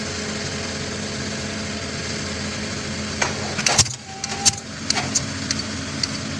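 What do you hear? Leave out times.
Komatsu PC200 excavator's diesel engine running steadily with a steady whine.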